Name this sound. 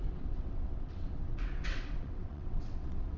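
ship engine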